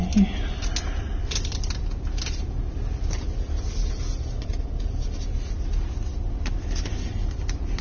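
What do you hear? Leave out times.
Thin plastic card sleeve crinkling and ticking as a foil trading card is handled and slid into it, in scattered light clicks, over a steady low hum.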